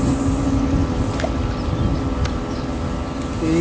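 Steady buzzing hum of a small remote-control bait boat's electric motor running out across the water, over a background wash of wind and water. Two sharp ticks come about a second and a half and two and a half seconds in.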